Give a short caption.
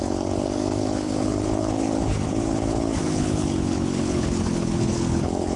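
Voge 300 Rally's single-cylinder engine running under way on a dirt track, its note rising and falling with the throttle.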